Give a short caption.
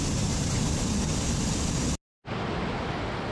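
Waterfall: a steady rush of falling water.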